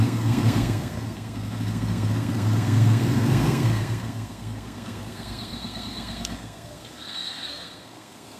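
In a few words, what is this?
motorcycle engine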